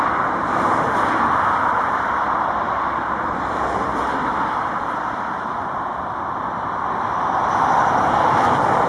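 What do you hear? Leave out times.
Boeing 737-800's two CFM56-7B turbofan engines at takeoff thrust as the jet accelerates down the runway and lifts off.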